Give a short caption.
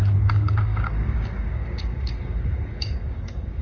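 Small metal-on-metal clicks and scrapes as a Phillips screwdriver backs the choke butterfly screws out of a carburetor and the loose parts are handled.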